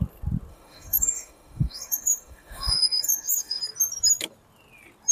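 Wind rumbling in gusts on the microphone during a bike ride, with short high chirps through the middle and two sharp knocks about a second apart near the end.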